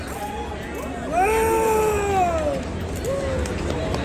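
A single high, drawn-out vocal whoop from someone in the audience, rising then falling over about a second and a half, followed by a short second call, over low crowd rumble in a break between songs.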